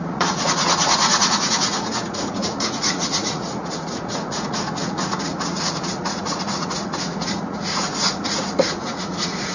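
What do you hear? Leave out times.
Bristle brush scrubbing oil paint onto a canvas in bouts of quick back-and-forth strokes, with short pauses between bouts. A steady low hum runs underneath.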